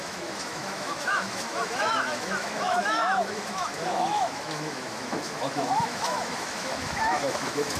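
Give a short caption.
Scattered distant shouts and calls from football players and spectators across the pitch, over a steady hiss.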